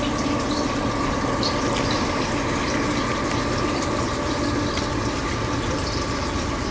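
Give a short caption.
Diesel locomotives at the head of a Canadian Pacific coal train, approaching with a steady engine drone that grows slowly louder.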